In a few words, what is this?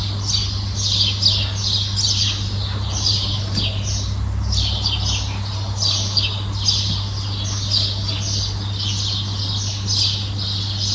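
bird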